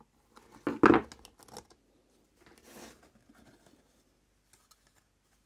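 A plastic lens being unscrewed and lifted off a car's front indicator light cluster: small clicks, scrapes and plastic rattles, with one louder clatter about a second in.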